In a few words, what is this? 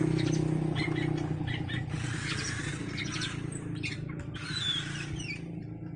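RC car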